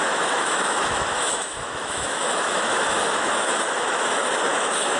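A shallow river rushing over a cobble riffle: a steady rush of water.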